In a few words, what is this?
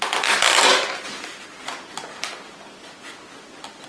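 balloon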